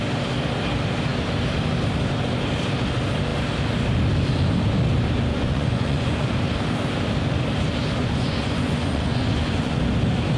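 Heavy construction machinery running: a steady low engine drone with a constant hum.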